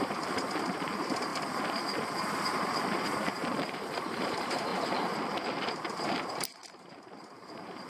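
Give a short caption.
Wind rushing over the microphone with road rumble from a downhill ride. It swells as speed builds and drops away abruptly several times.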